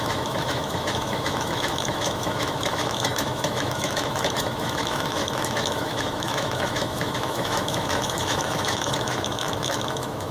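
Hand-cranked Singer 15-30 sewing machine running steadily as its bobbin winder spins, filling a round bobbin with thread; a steady, fast mechanical ticking.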